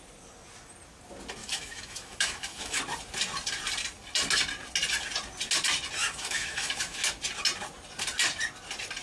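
Irregular sharp clicks and light clinks of hard objects, starting about one and a half seconds in, several of them loud.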